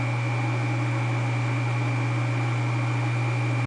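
PrimeWeld 325X TIG welder and its water cooler running just after being switched on: a steady machine hum with a faint high whine, cutting off abruptly near the end.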